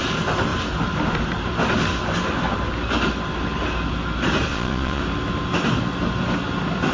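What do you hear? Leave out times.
Toyama Chiho Railway electric train running on the line, heard from inside the car.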